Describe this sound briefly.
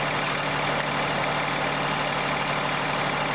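Yanmar diesel engine of a Wood-Mizer LT35 hydraulic band sawmill running steadily under load while the band blade saws a board from a log.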